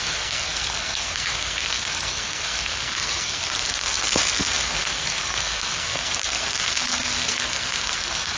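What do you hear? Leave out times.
Steady rain falling on trees and fallen leaves: an even hiss dotted with scattered drip ticks.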